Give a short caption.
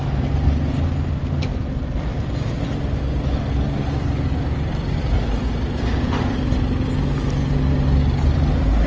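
Street traffic.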